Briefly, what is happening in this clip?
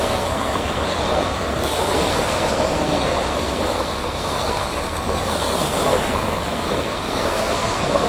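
Small waves washing onto a shingle beach.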